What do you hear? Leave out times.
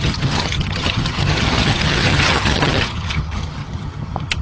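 Plastic bag of bird food rustling and crackling as it is handled, in two long stretches.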